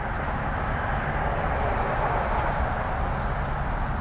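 Steady road-traffic noise at a street intersection: an even rumble and hiss with no single event standing out.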